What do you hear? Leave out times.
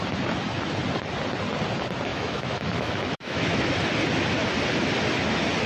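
Steady rushing roar of a river in flash flood, white water pouring over rocks.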